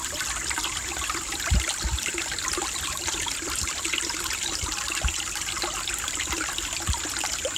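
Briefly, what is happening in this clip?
Small, shallow woodland stream trickling, bubbling and gurgling over and between rocks.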